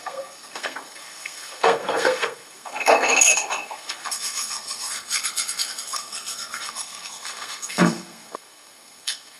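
Scrubbing and rubbing noises, with two louder knocks and a brief ringing clink in the first half and two short sharp clicks near the end.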